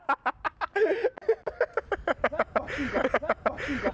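Two men laughing hard in rapid, breathy bursts.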